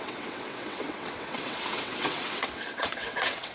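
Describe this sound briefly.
Bamboo leaves and stems rustling.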